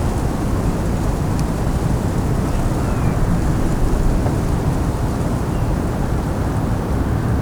burg/wupper: nähe diederichstempel - the city, the country & me: leaves scattering over the ground
the city, the country & me: february 8, 2012
Solingen, Germany, 8 February 2012